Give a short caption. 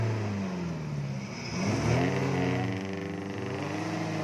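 Small Suzuki off-road 4x4's engine revving hard and unevenly as it churns through deep mud.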